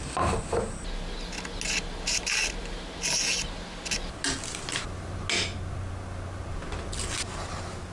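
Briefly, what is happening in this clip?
Workshop sounds.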